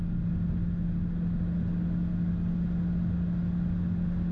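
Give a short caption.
VW Golf Mk2's 2.0-litre 16-valve ABF four-cylinder engine at high revs as the car keeps accelerating at about 190 to 210 km/h, heard from inside the cabin. The engine drones steadily, its pitch creeping slowly upward, over a constant rush of road and wind noise.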